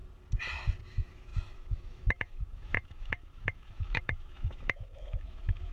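Full-suspension mountain bike (GT Force X Expert) rolling slowly over gravel: irregular light clicks and knocks from the bike rattling over the stones, over low dull thumps. A short hiss about half a second in.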